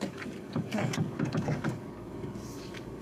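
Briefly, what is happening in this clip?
Short clicks and knocks from handling inside a car's cabin.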